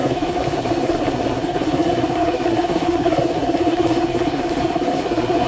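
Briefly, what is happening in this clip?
Loud, steady mechanical drone of a motor running at an unchanging pitch.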